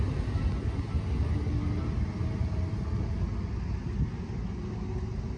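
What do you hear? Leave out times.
An electric train running past: a steady rumble with a motor whine that glides down and up in pitch.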